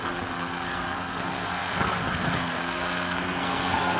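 Side-by-side utility vehicle's engine running steadily as it drives through deep mud, with a single short knock about halfway through.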